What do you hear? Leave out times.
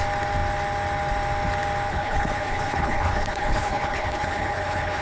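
A mouthful of peanut butter sandwich being chewed, a few soft mouth sounds now and then, over a steady electrical hum from the microphone.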